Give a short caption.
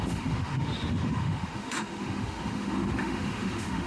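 Road traffic noise: a steady low rumble of passing vehicles, with short high-pitched beeps now and then and a few sharp clicks.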